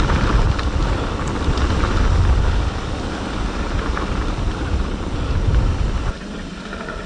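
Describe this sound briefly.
A mountain bike rattling over a cobblestone road.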